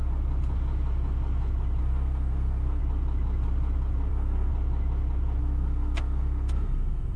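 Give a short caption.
Loaded dump truck's engine idling, heard inside the cab as a deep steady rumble.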